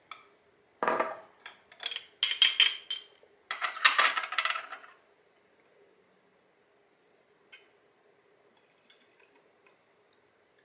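Glass and metal clinking and tapping as a small stainless steel funnel, an amber glass bottle and a glass graduated cylinder are handled: a quick run of clicks with short ringing over a few seconds, near the start.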